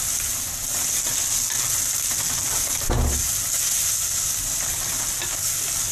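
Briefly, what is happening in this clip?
Onions and spices sizzling in hot coconut oil in a clay pan while a slotted wooden spatula stirs and scrapes through them.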